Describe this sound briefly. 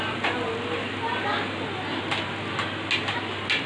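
Cumin seeds sizzling in hot oil in a kadhai, a steady hiss, with a few sharp clicks of a steel spoon against a plate.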